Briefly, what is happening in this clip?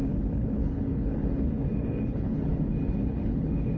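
Airbus A320's jet engines at takeoff thrust, heard inside the cabin over the wing: a loud, steady roar with a held hum.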